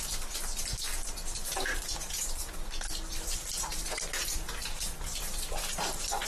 Zagorz, ruin of Carmelitan monastery
rain drops inside a small cave, dripping on different materials like wood, sand, stones, paper, plastic bags